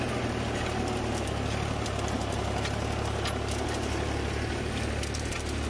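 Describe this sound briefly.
Ford 4600 tractor engine running steadily at a low, even pace, with scattered sharp clicks and rattles over it.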